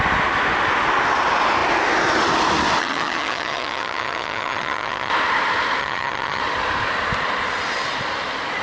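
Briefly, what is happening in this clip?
A vehicle passing by.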